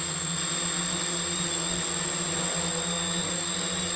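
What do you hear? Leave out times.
Multirotor drone's brushless motors and propellers running steadily in a hover, heard up close from a camera mounted on the frame: a loud, even propeller hum with a steady high whine over it.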